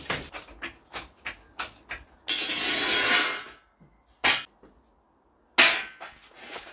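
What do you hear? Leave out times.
Steel axle stand and trolley jack being set under a car on block paving.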